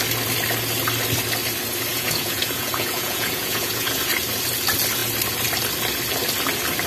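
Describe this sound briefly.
Pork pieces frying in oil with onion and garlic in a nonstick pan, a steady sizzle with scattered small crackles over a low steady hum.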